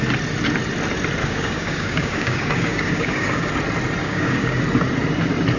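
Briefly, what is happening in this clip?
OO gauge model Drummond 700 class locomotive running along the layout track with its luggage vans: a steady motor whir and rolling wheels, with light scattered clicks over the rail.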